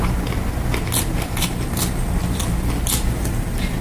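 Close-miked chewing of grilled chicken: soft, irregular wet mouth clicks and smacks, about one every half second, over a faint steady hum.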